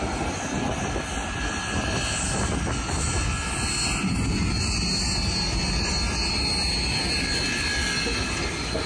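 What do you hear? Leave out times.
Union Pacific Big Boy 4014 and 2-10-2 No. 5511 steam locomotives rolling slowly past at close range, with steam hissing and their wheels and running gear working on the rail.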